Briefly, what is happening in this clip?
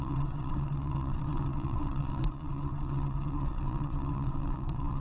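Steady rush of wind and road noise picked up by a bike-mounted action camera on a road bike riding in a group.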